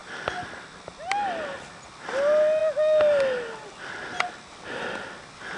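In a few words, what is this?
breathing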